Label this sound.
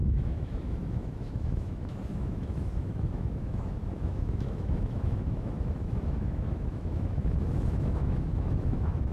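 rumble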